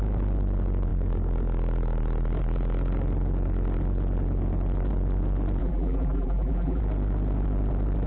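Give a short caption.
Motorcycle engine running steadily while riding, with a strong low rumble.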